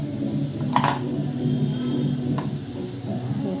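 A sharp clink against a steel mixing bowl about a second in, then a lighter tick, as salt is added to flour. Under it runs a steady background hiss.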